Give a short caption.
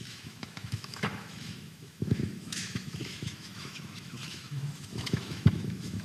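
Irregular soft knocks, creaks and rustles from a seated audience shifting on wooden chairs in a quiet room, with a few sharper thumps.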